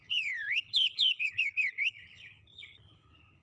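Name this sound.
magpie-robin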